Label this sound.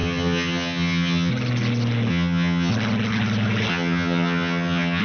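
propeller aircraft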